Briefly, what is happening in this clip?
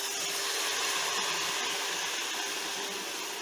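Batter-coated banana slices (pazham pori) deep-frying in hot oil in a kadai: a dense, steady sizzle that swells and eases, with a faint steady hum underneath.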